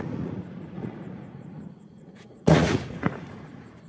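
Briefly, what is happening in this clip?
5-inch consumer artillery shells fired one at a time from a mortar tube.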